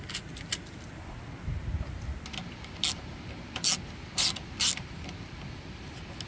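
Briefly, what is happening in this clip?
Socket ratchet wrench clicking in short runs while tightening the carburetor mounting nuts on a small engine.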